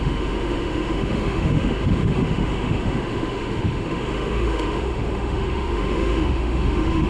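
Motorcycle engine running steadily at low speed on a rough dirt track, its pitch rising and falling gently with the throttle.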